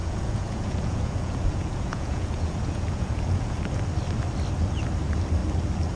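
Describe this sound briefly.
Steady low rumble of wind buffeting the microphone.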